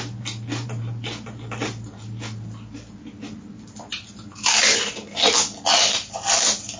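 Close-up bites and chewing of crispy pork rind (chicharon): light crackles at first, then about five loud crunches in quick succession in the second half.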